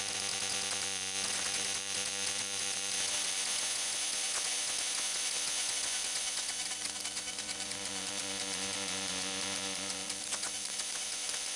Sound effects > Objects / House appliances
Electromagnetic Field Recording of HP laptop
Electromagnetic field recording of a HP laptop by using a pickup coil and a Zoom h1n. Electromagnetic Field Capture: Electrovision Telephone Pickup Coil AR71814 Audio Recorder: Zoom H1essential